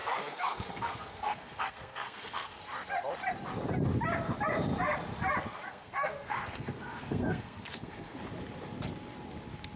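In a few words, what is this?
dog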